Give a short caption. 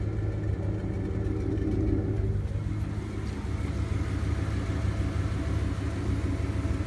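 1997 Jeep Grand Cherokee ZJ's 5.2-litre V8 idling steadily, heard at the tailpipe through its newly replaced catalytic converter and sealed, clamped exhaust joints.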